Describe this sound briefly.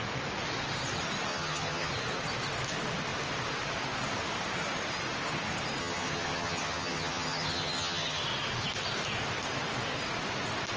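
Woodland ambience: a steady even rush with small birds singing in short phrases now and then, and a handful of sharp cracks.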